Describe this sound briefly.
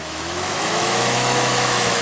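Mitsubishi Pajero 2's engine revving hard, its pitch climbing and falling back in about five surges, as the SUV works its buried wheels through deep mud.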